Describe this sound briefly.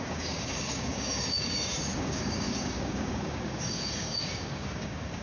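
A freight train of tank cars rolling past with a steady rumble of steel wheels on the rails.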